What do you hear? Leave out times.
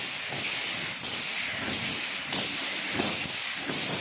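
Surul vaal (flexible coiled-steel sword) being whirled.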